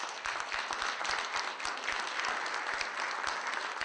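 Audience applauding: many hands clapping in a dense, steady run that sets in right at the start.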